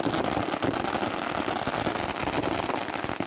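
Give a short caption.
Ground fireworks going off continuously: fountains hissing and crackling with dense rapid pops and bangs.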